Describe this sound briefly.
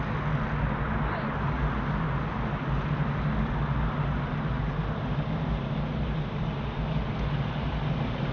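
City road traffic with a heavy vehicle's engine running steadily underneath.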